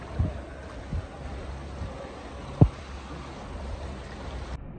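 Shallow river water rushing steadily over rocks and stones, with a few short low knocks, the sharpest about two and a half seconds in.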